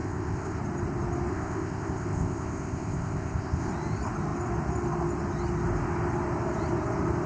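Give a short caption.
Insects calling in the evening, a steady high-pitched trill with fast pulsing chirps beneath it, over a low steady background rumble.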